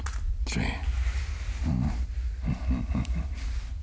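A playing card flicked with a sharp click near the start, followed by a man's low nasal chuckles and hums, all over a steady low rumble.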